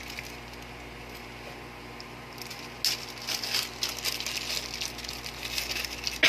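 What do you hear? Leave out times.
Hands handling the parts of a disassembled spring airsoft M1911 pistol on a workbench: scattered rubbing and scraping.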